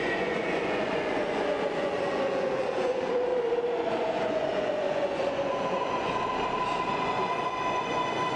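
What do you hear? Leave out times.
New York City subway L train pulling into an underground station, with steady loud rail and wheel noise.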